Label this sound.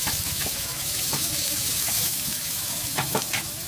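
wok stir-frying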